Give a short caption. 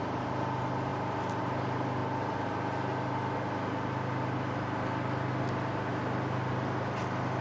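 Detroit Diesel engine driving a Frick circular sawmill, running steadily with the saw not cutting.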